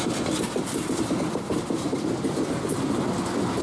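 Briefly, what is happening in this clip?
Freight train of steel tank cars rolling slowly past at close range.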